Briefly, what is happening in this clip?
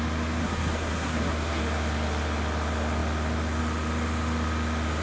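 Sawmill machinery running steadily: a constant low hum with a few fainter higher tones that come and go.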